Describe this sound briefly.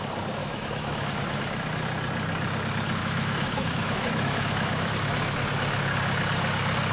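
Lifted pickup truck's engine running as it wades through a creek, growing steadily louder as it comes closer.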